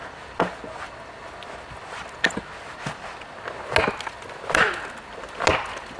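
Small tomahawk chopping into a log on a wooden stump: a series of sharp wooden chops at uneven intervals, a couple of them lighter.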